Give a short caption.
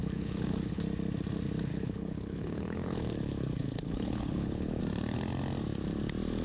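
Onboard sound of a Loncin dirt bike's single-cylinder engine running along a trail, its pitch rising and falling with the throttle.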